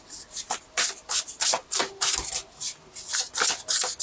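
A deck of oracle cards being shuffled by hand: a faint run of quick, irregular card flicks and riffles, pausing briefly near the end.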